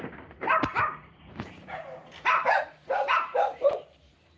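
A small dog yapping in short, sharp barks: a quick pair about a second in, then a run of about six between two and a half and four seconds.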